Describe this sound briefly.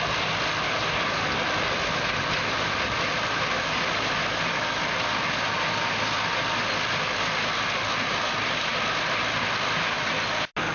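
Tractor engine running steadily while pulling a Cicoria Special Cut square baler, which picks up, cuts and bales wheat straw. The baler's machinery noise is mixed in with the engine.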